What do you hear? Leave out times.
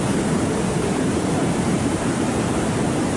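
Muddy floodwater pouring over a lake's concrete spillway weir, a loud, steady rush of water: the lake is full and overflowing after heavy rain.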